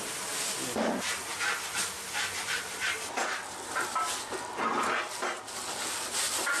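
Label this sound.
food handling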